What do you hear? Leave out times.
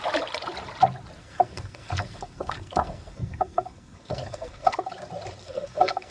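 Water lapping and splashing against the hull of a small outrigger boat.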